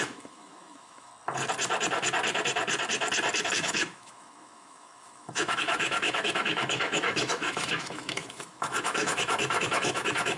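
Hand sanding of a small cut piece of brass tube: quick back-and-forth scratching strokes, about five or six a second, in three bouts with short pauses between.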